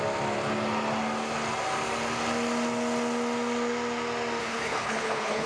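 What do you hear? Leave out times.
Diesel engine of a modified Dodge Ram pulling pickup running at full throttle while it drags a weight-transfer sled. The engine note climbs slowly.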